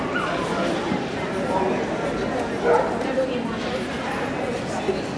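A dog barking and yipping, loudest once about two and a half seconds in, over the steady chatter of people.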